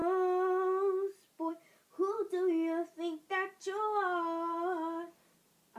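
A person singing unaccompanied, without clear words: long notes held on a steady pitch with a slight waver, in several phrases with short breaks. The last long note ends shortly before the end.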